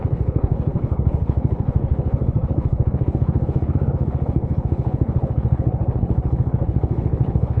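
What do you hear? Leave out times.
Motor scooter engine running steadily at low speed while ridden over a rough gravel and dirt track, with light crackle and clatter from the loose stones.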